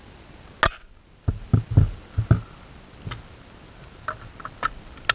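Scattered clicks and dull knocks of tools being handled against wooden framing, with no power tool running. A sharp click comes about half a second in, a cluster of low thumps a second later, and a few lighter clicks near the end.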